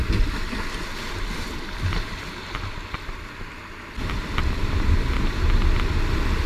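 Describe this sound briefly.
Whitewater rushing and splashing around a kayak as it runs rapids, with a heavy low rumble of wind and water buffeting the camera microphone.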